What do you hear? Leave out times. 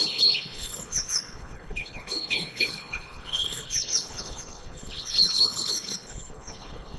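Songbirds singing.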